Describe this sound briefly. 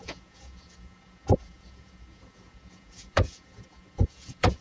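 Sharp knocks of a hammer striking a wooden block held on the shelf uprights, driving the glued joints together.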